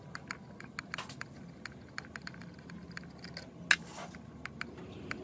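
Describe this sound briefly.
Metal parts of a small four-stroke Rato petrol water-pump engine clinking and clicking as its crankcase is taken apart by hand: irregular sharp metallic taps, with a few louder knocks.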